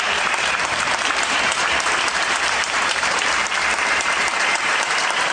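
Football crowd in the stadium stands applauding steadily, a dense mass of clapping.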